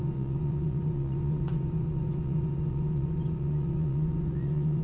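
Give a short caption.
Steady cabin drone inside an Airbus A319-100 on the ground after landing: a strong low hum with several fixed higher tones that stays unchanged throughout.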